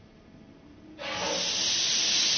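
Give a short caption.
Steam from a Gebhardt steam generator hissing as it is blown through a lance into the bung hole of an oak barrique barrel.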